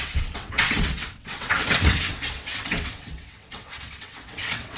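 A pot-bellied pig and two dogs playing roughly together on a tiled floor: irregular scuffling, with several low thumps and noisy bursts.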